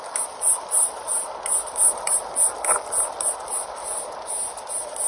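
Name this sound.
insect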